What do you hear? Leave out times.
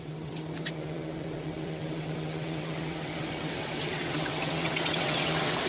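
Motorboat engine noise growing steadily louder.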